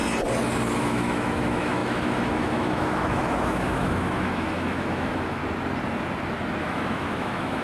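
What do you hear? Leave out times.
Twin-engine wide-body jet airliner, a Boeing 777, passing low on final approach with its gear down: a steady jet-engine noise.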